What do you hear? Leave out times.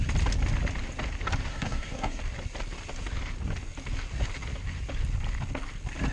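Mountain bike descending a rocky trail: tyres crunching over loose rock and gravel, with a steady low rumble and many sharp knocks and rattles from the bike as it bounces over the rocks.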